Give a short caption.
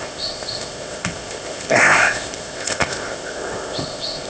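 Leatherman multi-tool blade whittling a wooden branch.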